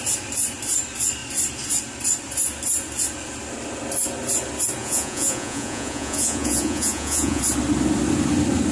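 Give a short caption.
Thin metal bangle being rubbed against a hand-held wooden stick.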